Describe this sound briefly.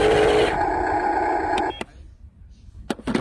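Radio-controlled truck and wheel loader running, their motors and gearing giving a steady whine.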